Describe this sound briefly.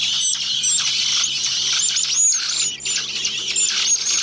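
Blackbird nestlings begging for food.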